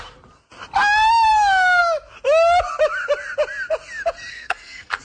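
Man laughing hard: a long, high-pitched wailing laugh about half a second in, then a quick run of short laughs.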